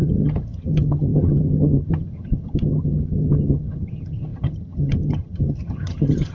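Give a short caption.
Wind buffeting the camera microphone on an open boat deck, an uneven low rumble that gusts and drops away, with scattered light clicks and knocks.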